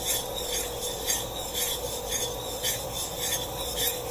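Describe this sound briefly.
Small wire whisk scraping and ticking against a stainless steel skillet while whisking curry paste into coconut milk.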